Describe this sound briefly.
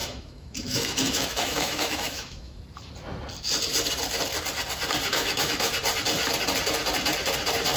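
Toothbrush bristles scrubbing a wet, painted 1/35 scale model cab part in quick back-and-forth strokes, a rapid scratchy rasp broken by several short pauses. The scrubbing wears the top coat of paint away at the scratched wear points to show the metal colour underneath.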